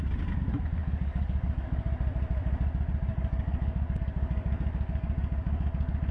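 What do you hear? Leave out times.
Royal Enfield Bullet's single-cylinder engine running as the motorcycle rides through traffic, with a fast, steady low pulsing from the exhaust.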